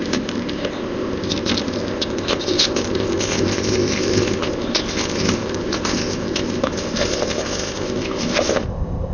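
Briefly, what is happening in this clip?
Clear plastic packaging crinkling and rustling with many sharp crackles as small plastic figure parts are unwrapped by hand.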